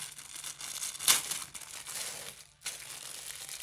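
A cutlery wrapper crinkling and rustling as it is pulled open to take out the spoons, with one sharper crackle about a second in.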